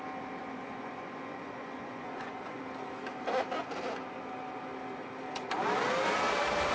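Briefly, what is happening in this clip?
12-volt electric fan running on high with a steady whine.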